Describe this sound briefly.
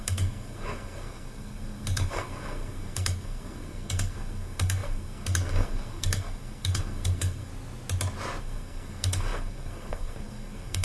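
Computer mouse button clicking: about fifteen faint, short clicks at irregular intervals, over a low steady hum.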